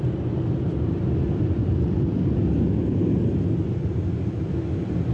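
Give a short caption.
Tunnel car wash air dryer blowers running: a loud, steady rush of air, heard from inside the car.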